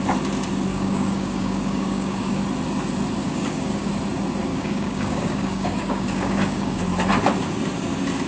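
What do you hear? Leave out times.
JCB backhoe loader's diesel engine running steadily under digging load, with a steady drone, as the backhoe scoops earth and dumps it into a pickup bed; occasional short knocks of soil and stones falling.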